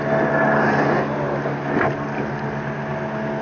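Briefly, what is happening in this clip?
Outboard motor running steadily, a hum with several steady tones.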